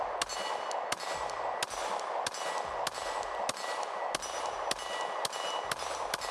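Glock pistol fired in a steady string of about fifteen shots, under a second apart and speeding up toward the end. Many shots are followed by a short metallic ring.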